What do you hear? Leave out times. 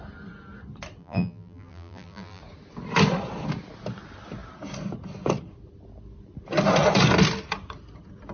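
RIBAO CS-610S+PRO coin sorter running, its motor and a steady rattle of coins through the sorting disc and rails.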